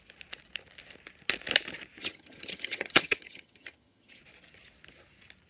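Plastic packaging crinkling and rustling as it is handled, in irregular crackles that are loudest through the first half and then grow softer and sparser.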